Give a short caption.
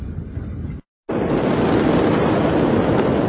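A dense, wind-like rush of noise on a phone microphone, from the Beirut port explosion, as the handheld phone is jostled.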